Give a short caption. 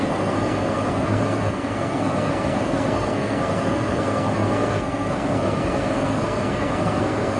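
Multi-nozzle 3D printer running while printing a part: a steady mechanical hum with a faint high whine.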